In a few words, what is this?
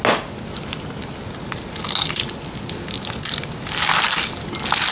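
hand mixing food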